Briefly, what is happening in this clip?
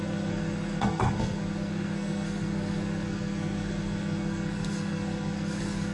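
Steady electric hum of a kitchen appliance, with scattered light clicks and a few dull knocks of a frying pan being shifted on an electric hotplate.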